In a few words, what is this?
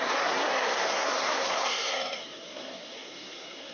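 toy car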